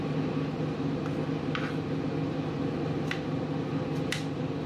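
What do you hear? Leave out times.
Knife slicing garlic cloves on a plastic cutting board.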